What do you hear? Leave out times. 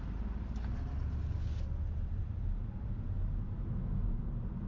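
Road and tyre noise inside a moving car's cabin.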